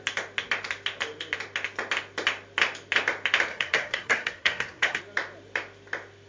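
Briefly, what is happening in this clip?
Congregation clapping.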